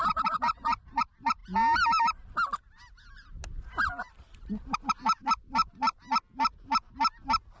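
Specklebelly (greater white-fronted goose) calls: short, high yelps that break into lower notes, in quick runs in the first half. Near the end comes a steady series of about four yelps a second for roughly three seconds.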